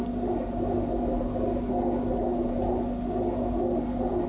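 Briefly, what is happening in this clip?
A steady electrical-sounding hum with a wavering drone.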